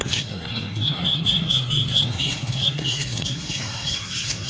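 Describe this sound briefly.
A small animal chirping.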